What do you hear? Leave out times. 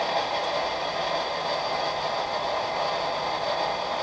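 HO-scale model train running along the track: a steady running noise from its electric motor and wheels on the rails, with a faint whine.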